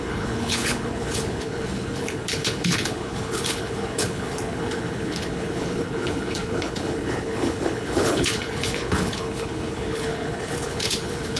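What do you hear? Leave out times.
Scattered light clicks and taps from painting tools and paint being handled while acrylic is worked onto a textured canvas.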